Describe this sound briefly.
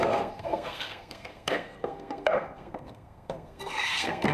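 Pencil scratching marking lines on a small metal disc along a steel rule and combination square, in a run of short strokes with light knocks as the square is moved and set down. A low steady hum sits underneath.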